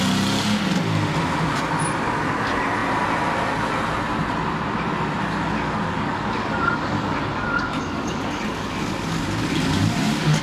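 Road traffic noise: a steady rush of passing vehicles, with an engine heard more plainly near the start and again near the end.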